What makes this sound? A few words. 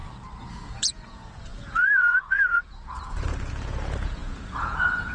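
lovebird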